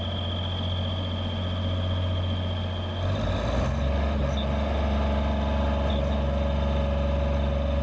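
The water-cooled Deutz diesel engine of a JLG 460SJ boom lift running steadily, with a high thin whine over it. About three and a half seconds in, the whine stops and the engine settles into a deeper, slightly louder note.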